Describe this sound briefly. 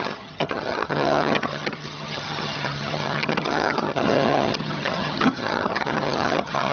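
Skateboard wheels rolling over the concrete of a skatepark bowl, a steady rolling noise broken by frequent sharp clacks and knocks of boards and trucks striking the concrete and coping.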